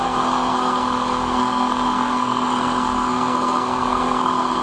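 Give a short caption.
Circular sawmill running: the large belt-driven head saw spins with a loud, steady hum of several tones while a log is sawn into boards.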